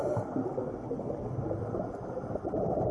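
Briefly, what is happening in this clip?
Underwater sound through a diving camera.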